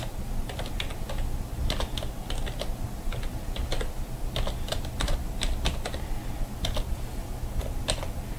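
Computer keyboard typing: irregular keystroke clicks as a few short words are entered, over a steady low hum.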